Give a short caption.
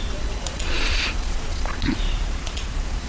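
Computer mouse clicking several times, often in quick pairs.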